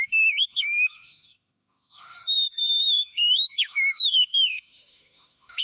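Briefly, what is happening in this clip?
Oriental magpie-robin (kacer) singing: loud, varied whistled phrases of quick rising and falling notes and chirps, in bursts broken by short pauses.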